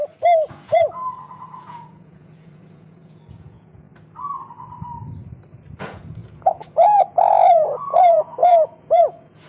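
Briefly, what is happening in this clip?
Spotted dove of the local 'kuk 3' call type cooing.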